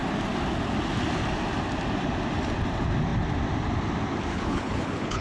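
Steady rush of the high, fast-flowing river below a dam, with wind buffeting the microphone; two short clicks near the end.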